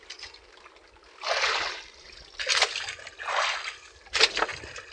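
Water splashing and sloshing in four short bursts, from a wet gill net being hauled and handled in a small boat.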